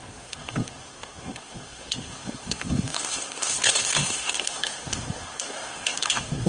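Light clicks and rustling close to the microphone, scattered at first and busiest from about two and a half to four seconds in: handling noise of a person shifting in dry grass beside the camera.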